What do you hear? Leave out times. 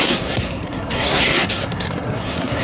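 Thin plastic sheeting and bags crinkling and rustling as gloved hands dig through trash, in several short bursts.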